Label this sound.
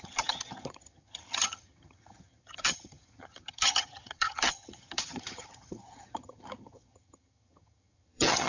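gunshot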